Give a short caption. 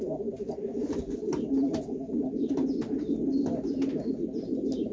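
Pigeons cooing in a steady, unbroken low rolling sound, with many small clicks over it.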